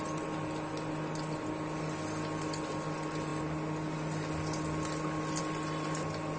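Dal piyaju (lentil-onion fritters) frying in hot oil in a nonstick pan: a steady sizzle with small crackles and pops, over a faint steady low hum.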